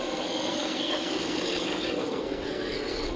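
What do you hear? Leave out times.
Traxxas TRX-6 6x6 RC truck running.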